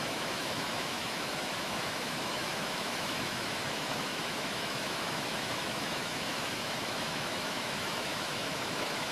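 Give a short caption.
Steady rushing roar of a large waterfall in full flow, swollen by days of rain, its sound a dense, even hiss with no breaks.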